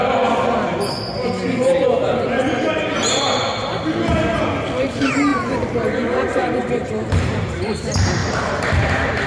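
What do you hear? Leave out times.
A basketball bouncing repeatedly on a sports-hall floor as players dribble and pass during a game, echoing in the large hall. Players' voices call out over it.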